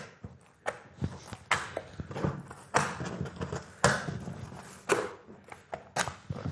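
Wet, sticky sourdough being stretched and folded by hand on a wooden countertop: a sharp slap or sticky pull about once a second, each dying away quickly.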